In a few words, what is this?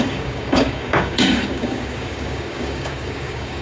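ladle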